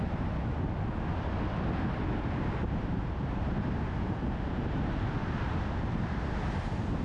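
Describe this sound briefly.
Steady road noise of a car driving on wet roads: a low rumble under tyre hiss, with the hiss swelling briefly a few times.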